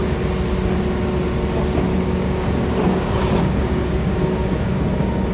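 Kobelco SK200 long-reach excavator's diesel engine running steadily as it works its hydraulics to lift the boom and arm. A brief clatter, likely soil and stones, sounds about three seconds in.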